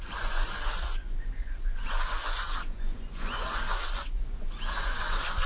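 Cordless drill boring drainage holes through the wooden floor of a nest box with a large bit, in four short runs of about a second each with pauses between.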